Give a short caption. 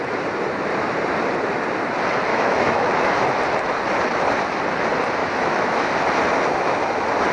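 Steady rush of wind over a bicycle-mounted camera's microphone during a fast downhill road descent.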